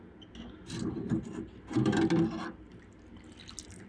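Water sloshing and dripping in the stainless tank of an ultrasonic cleaner as a carburettor is lifted out of the bath, in irregular bursts loudest about two seconds in.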